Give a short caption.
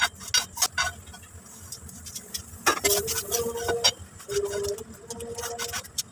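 Metal spatula scraping and clicking against an iron griddle (tawa) as a semolina flatbread is turned and pressed.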